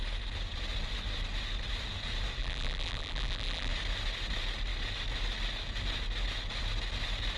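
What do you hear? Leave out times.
BMW R 1200 GS motorcycle riding at a steady road speed: wind rushing over the camera microphone over a low, steady rumble of engine and tyres.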